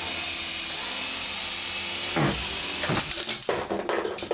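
Syma S107H coaxial RC helicopter's small electric motors and counter-rotating rotors whirring with a steady high whine. About halfway through the pitch drops as the throttle comes down, and the sound breaks up into uneven whirring with clicks and knocks as the helicopter comes down onto the table.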